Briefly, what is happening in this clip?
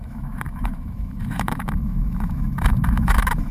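Wind buffeting a handlebar-mounted action camera as a bicycle rolls over rough pavement, with the bike rattling and knocking over bumps.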